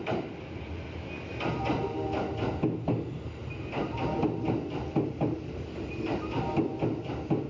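Kintetsu 80000 series Hinotori limited express train running along the platform, with a steady rumble and rapid clusters of wheel clicks over the rail joints.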